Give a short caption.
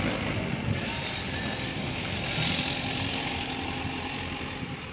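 Diesel engine of a Mahindra Earthmaster SX backhoe loader running while its front bucket works a pile of earth and stones, its engine note dipping and recovering a few times as the load changes.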